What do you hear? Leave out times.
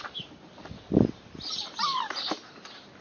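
Great Dane puppies squeaking and whimpering.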